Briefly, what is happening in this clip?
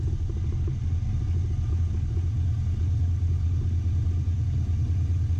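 Chevrolet Silverado 1500's V8 idling steadily.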